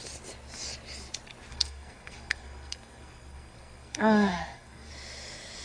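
Light clicks of a fork against a plate and soft mouth noises of eating. About three and a half seconds in comes a short vocal sound that falls in pitch, the loudest thing heard.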